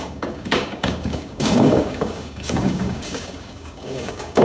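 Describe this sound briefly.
Handling noise from unpacking a plastic RC excavator: a string of knocks, clicks and rubbing as it is worked out of its foam packaging tray.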